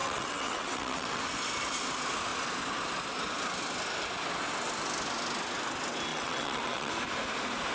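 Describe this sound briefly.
Twin turbofan engines of an Airbus A320-family airliner climbing out after takeoff.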